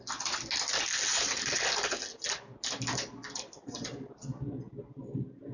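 A foil wrapper of a Fleer Ultra hockey card pack being torn open and crinkled for about two seconds, followed by several short crisp flicks as the cards inside are handled, fading out toward the end.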